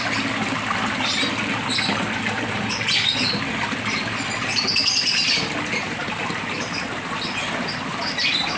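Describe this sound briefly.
Water trickling and splashing steadily as many thin streams run down a paludarium's rock wall into the pond. Short bird chirps come now and then over it.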